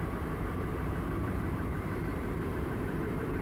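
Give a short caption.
Steady low rumble of a Boeing 737-800's CFM56 jet engines as the airliner comes in to land, easing slightly in loudness, with a few faint high chirps over it.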